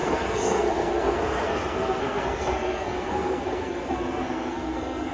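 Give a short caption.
Subway car cabin running noise from a Yokohama Blue Line 3000A train under way in a tunnel: a steady rumble of wheels and track with the faint tones of its Mitsubishi GTO-VVVF inverter drive running underneath.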